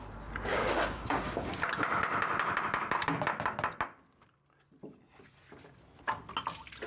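Hand tools working at the front of an engine: a few scattered knocks, then a fast run of sharp clicks, about nine a second, for about two seconds, and a couple of single knocks near the end.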